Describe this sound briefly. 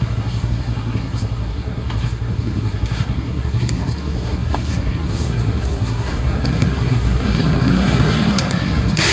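Oxy-acetylene torch burning against the rusted steel scooter frame.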